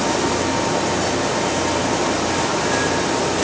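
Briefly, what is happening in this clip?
Kern 400-watt CO2 laser cutter cutting brass sheet.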